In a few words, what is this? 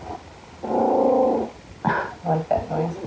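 puppy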